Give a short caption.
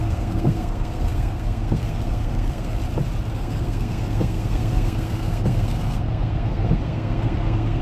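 Inside the cabin of a Lexus LX 470 driving at highway speed on a rain-soaked road: steady road noise from the tyres on wet pavement over the low hum of its V8 engine.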